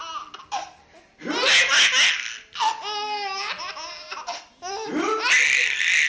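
A baby laughing in three long bouts of quick, repeated laughs, with short pauses between them.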